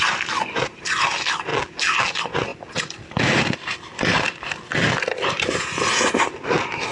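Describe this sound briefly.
Crunchy bites and chewing into a dry, crumbly purple star-shaped block of food, close to the microphone: a run of sharp, uneven crunches with no set rhythm.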